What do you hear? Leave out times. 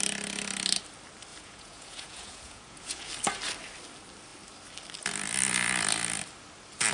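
Newly fitted DT Swiss star-ratchet freehub body being turned by hand.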